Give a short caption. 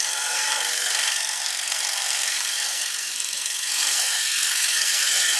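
Gouge cutting into a spinning sycamore bowl on a wood lathe.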